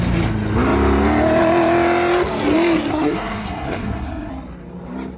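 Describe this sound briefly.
Off-road race truck's engine revving hard as it passes close on a dirt track.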